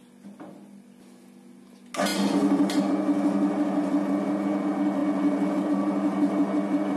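Electric motor of a stainless-steel meatball dough mixer-chopper switched on about two seconds in, then running steadily with a hum, on a test run with the bowl empty. Before it starts there are a few faint clicks from handling the blade shaft.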